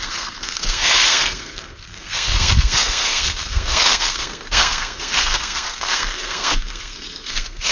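Footsteps crunching through dry fallen leaves, about one step a second.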